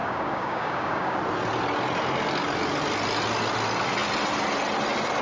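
City street traffic, with a motor vehicle passing: engine hum and road noise swell from about a second in, peak midway and ease off near the end.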